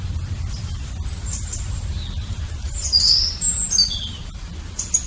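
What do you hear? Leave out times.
Birds chirping in short clusters of high, quick calls, over a low steady rumble.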